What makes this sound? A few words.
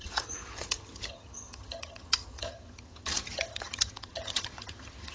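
paper wrapper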